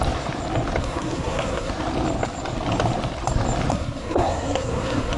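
Mountain bikes rolling over a dirt trail: tyre noise with irregular rattles, clicks and knocks from the bike and chain, one sharp knock loudest about three-quarters of the way through.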